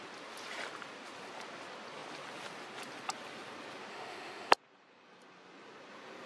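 Steady outdoor background hiss with a few faint clicks. Near the end comes one sharp click, after which the hiss drops out and slowly fades back in.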